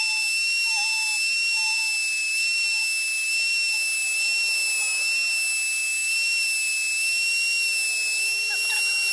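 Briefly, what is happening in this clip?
Small electric rotary carving tool whining at high speed as its bit grinds into the wooden horse figure, the pitch wavering and dipping as the bit bites.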